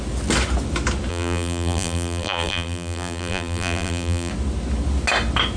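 Wooden-block weights being lifted off a glued foam float and set down on a workbench: a handful of sharp knocks and clinks, the loudest about two seconds in and again near the end, over a low steady hum.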